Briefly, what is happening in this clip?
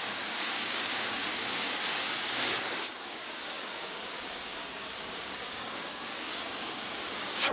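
QCC 4900 Series iron-powder oxy-fuel cutting torch burning through hard steel: the cutting jet makes a loud, steady hiss. Its character shifts a few times.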